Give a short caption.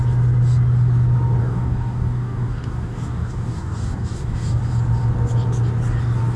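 Fingers rubbing polish over a hazy plastic car headlight lens, making a soft, irregular scratchy rubbing.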